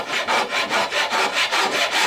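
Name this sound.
hand saw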